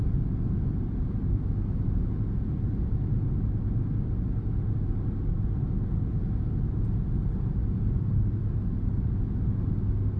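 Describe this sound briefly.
Car cruising at motorway speed, heard from inside the cabin: a steady low rumble of tyre and engine noise.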